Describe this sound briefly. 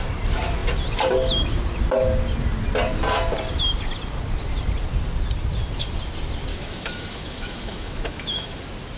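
Outdoor ambience: steady high-pitched insect chirring, with occasional short bird chirps.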